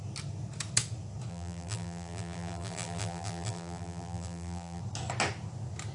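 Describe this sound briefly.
Scattered light clicks and taps of a laptop's plastic case and parts being handled and fitted back together.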